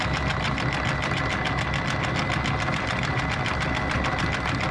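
Electric anchor windlass running steadily, hauling in the anchor chain to take up the slack, with a steady high motor whine over a rapid, even ticking of the chain links.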